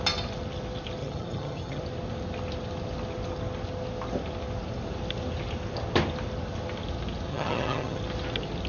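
Steady kitchen background hum and noise, broken by a few sharp clinks of utensils and bowls; the loudest clink is about five and a half seconds in.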